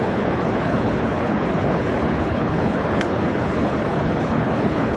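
Steady roar of city traffic and street noise rising from the street far below a high hotel room, which drops suddenly in level near the end.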